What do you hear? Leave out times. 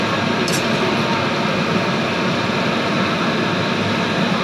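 Noodles frying in a wok over a gas burner, giving a steady, even frying noise.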